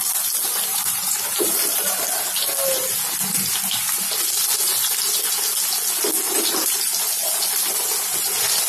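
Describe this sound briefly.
Tempe slices deep-frying in hot oil in a wok.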